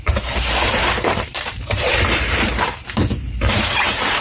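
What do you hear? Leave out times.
A hand crumbling, rubbing and sprinkling dry cement powder and gritty soil in a plastic tub: crackling, gritty rustling as clumps are squeezed and grains and pebbles fall, in stretches broken by brief pauses.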